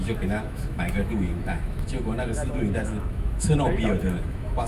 anti–nuclear power, Civic Forum, Sony PCM D50 + Soundman OKM II